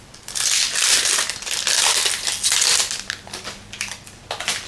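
Foil wrapper of a Magic: The Gathering booster pack crinkling and tearing as it is opened by hand, with several loud crackles between about half a second and three seconds in, then one short rustle near the end.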